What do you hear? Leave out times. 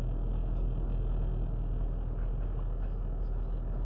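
Car engine and road rumble heard from inside the cabin while driving slowly down a street. The rumble is steady.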